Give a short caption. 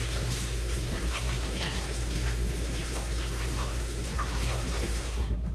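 Kitchen sink tap running while hands are washed under it.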